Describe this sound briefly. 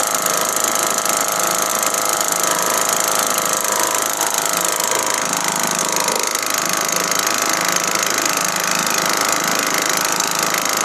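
Small outboard motor running steadily at a constant speed, pushing a canoe along.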